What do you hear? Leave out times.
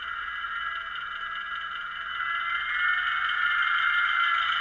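A model locomotive's sound decoder playing a locomotive engine sound through its small built-in loudspeaker, thin and buzzy with no deep bass.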